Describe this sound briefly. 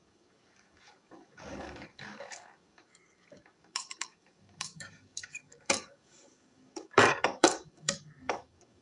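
Scattered sharp clicks and taps of hard plastic toy-train parts and a metal screwdriver being handled on a tabletop while a small screw is worked out of a plastic chassis.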